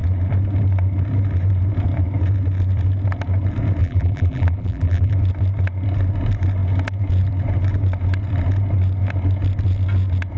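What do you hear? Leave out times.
Steady low rumble of wind buffeting and road vibration on a seat-post-mounted action camera on a moving bicycle.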